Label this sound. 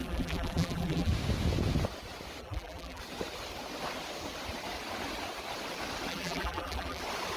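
stream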